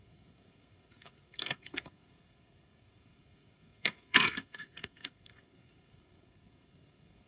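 A CD being pulled off the centre hub of a plastic jewel case and pressed back on, with sharp plastic clicks and rattles. There are a couple of light clicks about one and a half seconds in, then a louder cluster of clicks from about three and a half to four and a half seconds in.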